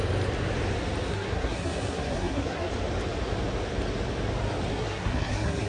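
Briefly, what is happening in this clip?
Steady rush of river water with a low rumble of wind on the microphone.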